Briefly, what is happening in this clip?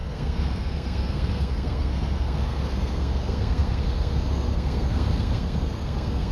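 Steady road and wind noise of a vehicle travelling at highway speed, heard from inside the cab.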